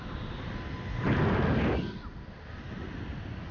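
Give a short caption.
Wind rushing over the microphone of a SlingShot ride capsule in about four gusts as it swings and bounces on its cords, with the riders laughing and squealing.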